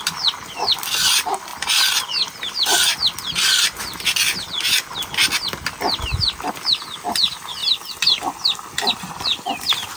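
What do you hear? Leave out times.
Chickens calling.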